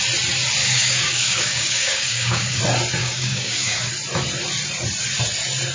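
Chicken sambal, a chili paste cooking in oil, sizzling in a wok as it is stirred with a wooden spatula: a steady hiss that eases off near the end.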